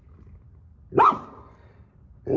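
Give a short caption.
An XL American bully dog barking.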